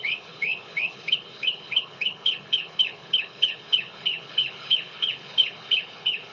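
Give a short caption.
Recorded songbird chirps played back near the caged budgies.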